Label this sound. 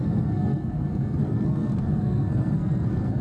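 jet engine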